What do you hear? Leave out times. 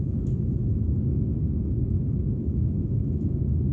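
Cabin sound of an Airbus A321-231 on its takeoff roll: its IAE V2500 turbofans at takeoff thrust and the wheels running on the runway make a steady, loud low rumble.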